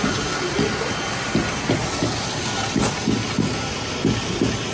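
Water from PVC inflow pipes splashing into a fish-farm tank: a steady rush with irregular low gurgling plops, about two a second.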